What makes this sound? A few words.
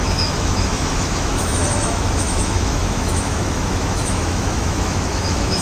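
outdoor ambience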